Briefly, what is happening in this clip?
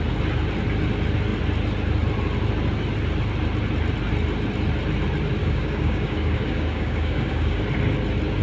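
Skipjack tuna fishing boat's engine running steadily as the boat gets under way, heard from on board as an even low-pitched drone.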